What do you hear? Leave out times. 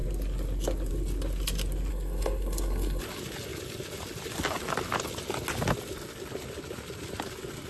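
Scrap-wood fire crackling inside the chimney of a Petromax Fire Kettle, with scattered sharp clicks.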